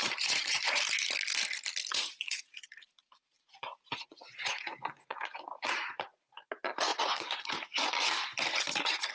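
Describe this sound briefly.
Plastic shrink-wrap crinkling and tearing as it is stripped off a cardboard trading-card box.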